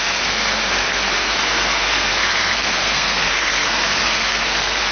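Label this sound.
audience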